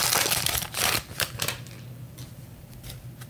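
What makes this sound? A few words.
card pack wrapper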